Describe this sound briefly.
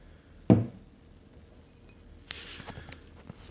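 A pint glass of beer handled on a wooden table.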